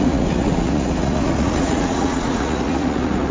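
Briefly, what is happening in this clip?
Two coupled Alsthom diesel railcars passing close by: engines running with a steady hum over the noise of the train on the rails.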